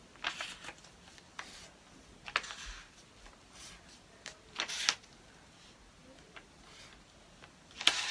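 Felt-tip markers scratching on paper in short strokes: about four separate swipes a second or two apart, faint.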